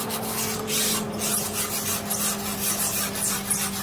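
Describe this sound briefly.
Small birds chirping repeatedly over a low steady hum.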